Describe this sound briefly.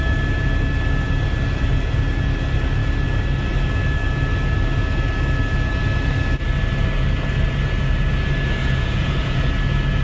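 Aircraft engine noise: a loud, steady low drone with a constant high whine held throughout, unchanging in pitch.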